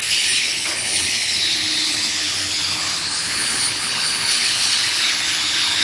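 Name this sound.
machine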